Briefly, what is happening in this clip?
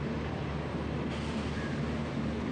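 Express train's passenger coaches rolling past on the track, with a steady rumble of wheels on rail.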